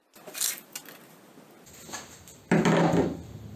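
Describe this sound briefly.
Intermittent small metallic clinks and knocks of tools being handled and set down.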